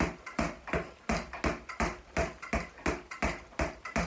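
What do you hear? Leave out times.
Boxing gloves striking a floor-to-ceiling ball.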